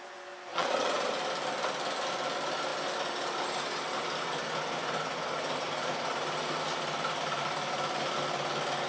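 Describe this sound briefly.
A steady machine hum.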